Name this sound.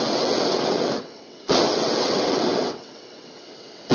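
balloon burner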